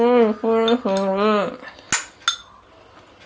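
A woman's muffled, closed-mouth humming of words through tape over her mouth, in a few short phrases, with a spoon clinking against a glass bowl. The clinks are sharp, and the two loudest come just after the humming stops.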